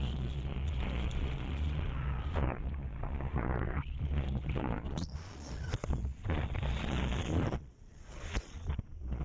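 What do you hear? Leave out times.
A ski boat's engine running slowly close by, a steady low hum.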